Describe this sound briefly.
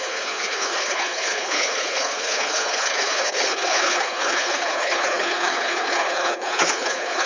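Bobcat S130 skid-steer loader's diesel engine running steadily at high revs as the machine manoeuvres.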